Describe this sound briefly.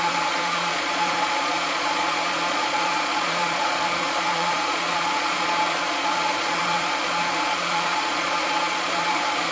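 Cooling fans of an Aruba S3500-48P PoE switch running steadily while it boots: an even whoosh of air with a constant high whine and a lower hum.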